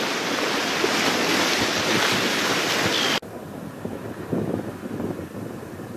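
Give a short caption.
Wind and small waves washing onto a lake shore, a steady rushing noise.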